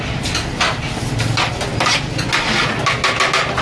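Plastic takeaway boxes and serving utensils clattering on a large steel serving tray as biryani is packed: a run of sharp clicks and knocks, with a quick cluster of them about three seconds in.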